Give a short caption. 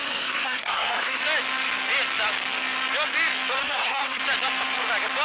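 Rally car engine running at speed, heard inside the cabin, with a voice talking over it throughout.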